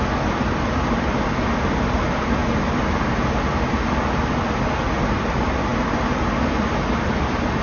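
Steady machine noise: an even rushing sound with a constant low hum underneath, unchanging throughout.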